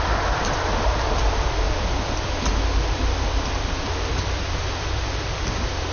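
Computer keyboard keystrokes: about ten irregular, sharp clicks, some in quick pairs, over a steady low hum.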